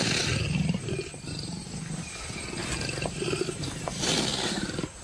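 Leopards growling and roaring in a low, rasping, pulsing stream, with louder outbursts at the start and about four seconds in: an aggressive dominance display as a male and female leopard meet to court.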